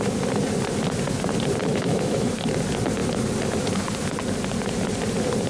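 A train's engine running with a steady low rumble, with irregular clanks and knocks several times a second over it.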